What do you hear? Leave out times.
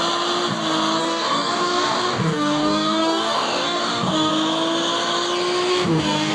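BMW E30 doing a burnout: the engine held at high revs while the rear tyres squeal.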